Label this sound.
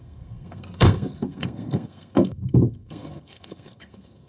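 car door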